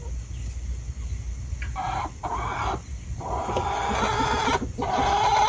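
Leghorn hen calling while laying an egg: a series of drawn-out squawks starting about one and a half seconds in.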